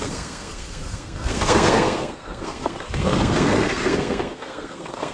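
Skis scraping across hard, icy snow through two turns, each turn a loud swell of scraping, with wind rumbling on the microphone.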